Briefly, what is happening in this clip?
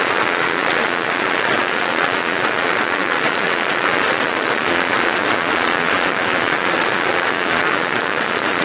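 Standing ovation from a large hall audience at the close of a speech.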